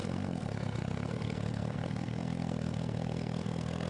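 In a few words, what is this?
motorcycle engine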